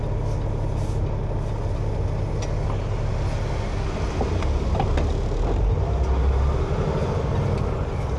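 Diesel engine of a Peterbilt semi truck running, heard from inside the cab as a steady low drone that swells louder about five and a half seconds in, with a few light knocks.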